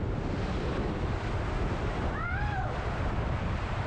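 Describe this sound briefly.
Water rushing under a tube raft speeding down a water slide, with wind buffeting the camera microphone: a loud, steady rush.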